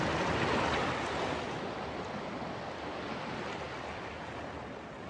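Steady wash of sea water, like waves on a shore, slowly fading.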